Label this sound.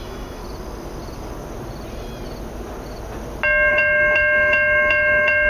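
crossing bell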